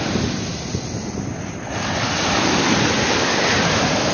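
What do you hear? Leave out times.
Ocean surf breaking and washing up the beach.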